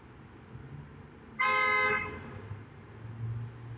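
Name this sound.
horn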